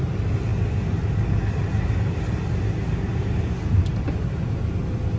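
Road and engine noise inside the cabin of a Mercedes-Benz car moving slowly in traffic: a steady low rumble, with a single light click about four seconds in.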